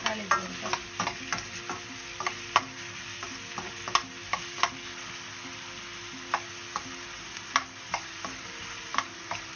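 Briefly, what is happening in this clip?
Chopped onions and curry leaves sizzling in hot oil in a stainless-steel kadai, frying toward golden brown. A spatula stirs them, scraping and clicking irregularly against the pan.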